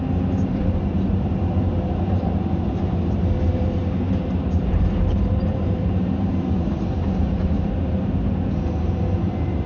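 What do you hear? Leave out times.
Caterpillar 320D2 hydraulic excavator heard from inside its cab: the diesel engine runs steadily while the boom and bucket work. A whining tone rises above the engine rumble at times, and the level swells slightly now and then.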